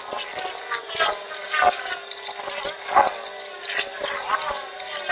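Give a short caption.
A 60 W CO2 laser cutter running a cutting job: a steady hiss with irregular clicks and crackles as the laser head moves over the board.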